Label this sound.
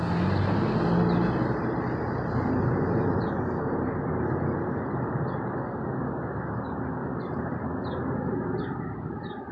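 vehicle noise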